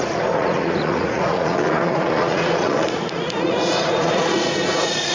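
HPI Trophy 4.6 nitro RC truggy's small two-stroke glow engine running at speed with a high buzz. About two-thirds of the way through it settles into a high, steady whine at high revs.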